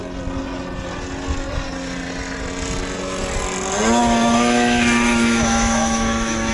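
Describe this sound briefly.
Electric ducted-fan engine of a model jet in flight: a steady whine with overtones.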